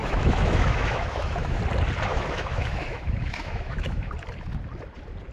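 Strong wind buffeting the microphone with a low rumble, over the wash of wind-driven waves on a lake.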